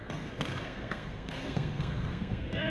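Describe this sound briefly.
Badminton rackets hitting shuttlecocks, sharp pops at irregular intervals from several courts, among the chatter and calls of players, echoing in a large gym.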